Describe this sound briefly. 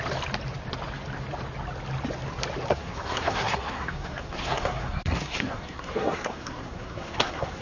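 Small waves lapping at the rocky reservoir shore.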